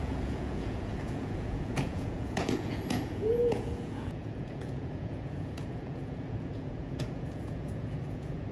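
Steady low background rumble, like distant traffic, with a few sharp knocks about one and a half to two and a half seconds in and a brief rising tone just after.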